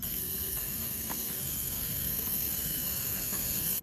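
High-speed dental handpiece running with its water spray on a mannequin's practice tooth: a loud, steady high-pitched hiss that starts a moment in and cuts off suddenly at the end.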